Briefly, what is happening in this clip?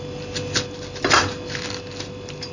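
Kitchen knife cutting and scraping raw pumpkin by hand over a ceramic plate: scattered sharp clicks and taps, with two runs of rapid ticking.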